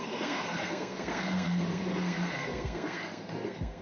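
Electric passenger train passing close at speed: a loud rush of wheels and air with a few low thumps from the wheels over rail joints, easing off as the last car clears near the end.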